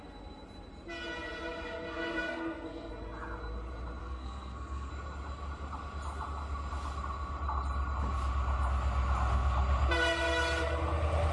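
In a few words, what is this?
passing train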